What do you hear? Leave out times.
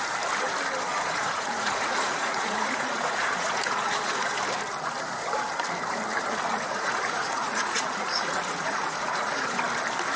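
Outdoor ambience.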